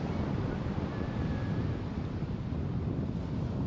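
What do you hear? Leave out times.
Strong wind buffeting the microphone over waves breaking and washing up a sand beach.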